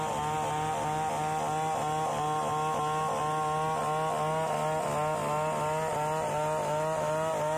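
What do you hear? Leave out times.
Large two-stroke chainsaw of the Stihl 070 type ripping lengthwise along a log to saw boards, its engine held at steady high revs under load.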